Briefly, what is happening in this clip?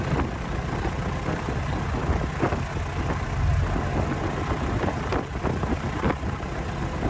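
Cessna O-1G Bird Dog's six-cylinder Continental O-470 engine and propeller running at low power on the ground, heard from inside the cockpit.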